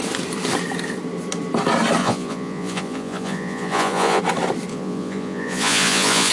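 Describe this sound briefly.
Plastic tubs of protein powder being handled and shifted on a pantry shelf.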